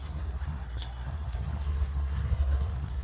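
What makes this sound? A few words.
bird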